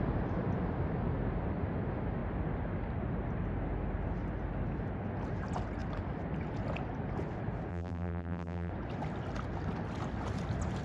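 Norwegian Elkhound wading through shallow water, with light splashing from about four and a half seconds in, over a steady rushing noise.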